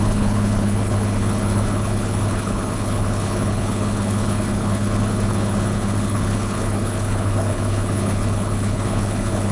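Cirrus SR20's six-cylinder piston engine and propeller droning steadily at an even power setting, heard inside the cockpit.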